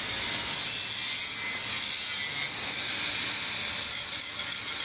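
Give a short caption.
Welding arc burning continuously on a steel pipe joint: a steady, even hiss mostly in the upper range.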